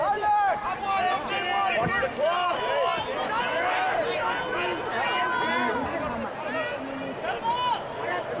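Several voices at a lacrosse game shouting and calling out over one another, with no clear words, rising and falling in bursts throughout.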